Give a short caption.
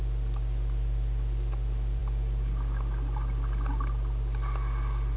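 Underwater sound through a camera housing.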